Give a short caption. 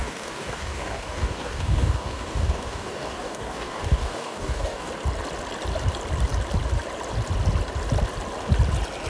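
Rushing water of a shallow, rocky mountain river running steadily over stones.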